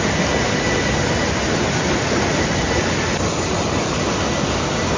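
Steady rush of a fast mountain stream tumbling over rocks.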